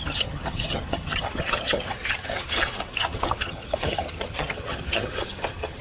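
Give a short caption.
A person eating by hand close to the microphone: many small wet clicks and smacks of chewing and tearing cooked fish.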